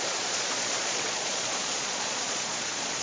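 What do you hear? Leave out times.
Forest stream rushing over a small rocky cascade.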